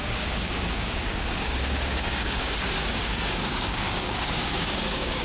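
Steady city street noise of traffic, with a low rumble of wind on the microphone.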